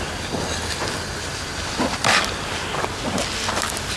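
Hand trowel digging and scraping in dry, freshly tilled garden soil: a few short gritty scrapes, the loudest a little past halfway.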